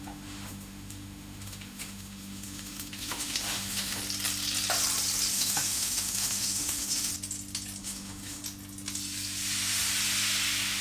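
Butter sizzling in a hot crepe pan: the hiss builds about three and a half seconds in, dies down, then swells again near the end. A few light taps and scrapes of a spatula on the pan come before the sizzle, over a steady low hum.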